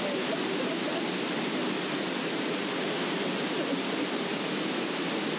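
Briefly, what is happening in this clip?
Swollen, muddy river in flood rushing through rapids: a loud, steady rush of water that does not let up.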